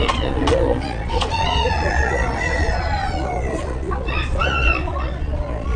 Poultry Tent at Devon County Show
Exeter, Devon, UK